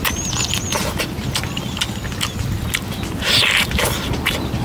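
Close-miked eating of roast duck: irregular wet lip-smacks and mouth clicks as meat is chewed and pulled off the bone, with a short slurp or suck about three and a half seconds in.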